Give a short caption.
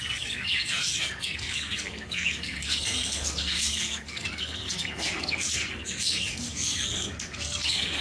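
A group of budgerigars chattering: a dense, unbroken stream of short chirps and calls with no pause.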